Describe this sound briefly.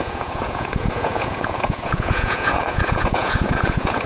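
Footsteps on the forest floor: an irregular run of crunches and knocks as feet push through dead leaves, twigs and ferns.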